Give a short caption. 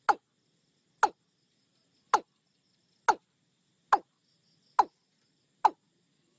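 Watercock calls.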